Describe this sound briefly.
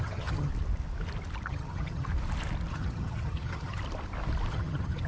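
Stand-up paddleboard paddle working through lake water: scattered splashes and drips from the strokes, over a low rumble of wind on the microphone.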